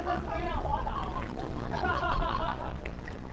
Keelung, Taiwan - waves
Young students are ready to play Diving, Rode NT4+Zoom H4n